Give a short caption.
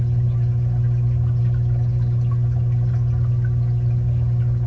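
Steady low hum of a 55-gallon aquarium's filter running, with a light wash of moving water and a few faint ticks.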